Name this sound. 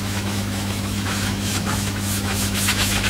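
abrasive pad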